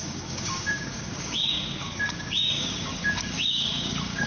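A bird calling from the trees: three rising whistled notes about a second apart, with brief lower chirps in between.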